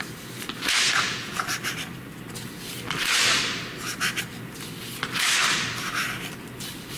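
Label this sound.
magazine pages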